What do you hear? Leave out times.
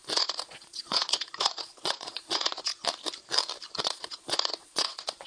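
Close-miked crunching and chewing of passion fruit seeds.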